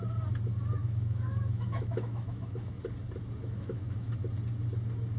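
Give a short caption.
Backyard hens clucking softly.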